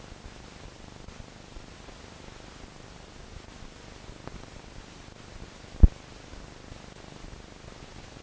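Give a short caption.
Steady hiss of a silent film's blank soundtrack, broken by four sharp pops spread through it, each dying away quickly.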